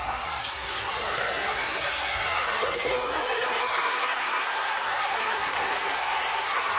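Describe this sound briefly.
Basketball being dribbled on a gym's hardwood floor, with repeated bounces over a steady din of crowd voices echoing in a large hall.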